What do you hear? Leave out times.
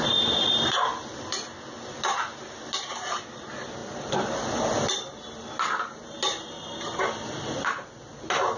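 Metal spoon stirring chicken pieces and chopped tomato in a metal pressure cooker, with repeated clinks and knocks against the pot. The clinks come in quick runs.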